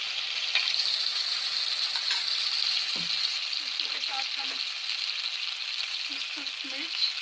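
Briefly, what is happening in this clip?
Ground onion, tomato and cashew masala paste sizzling steadily in hot oil in a kadhai, with a couple of sharp knocks as it is stirred.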